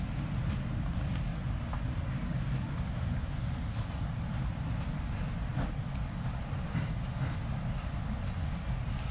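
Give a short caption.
R62A subway car on the 7 line running, heard from inside the car at the front window: a steady low rumble with a few faint clicks.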